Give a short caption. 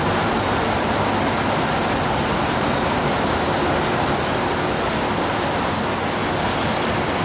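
Steady, loud noise of industrial machinery running in a large factory hall.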